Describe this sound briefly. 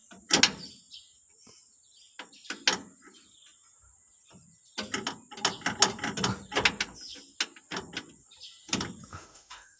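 Toyota Hilux parking brake cable end and its coiled spring being worked into a bracket by hand.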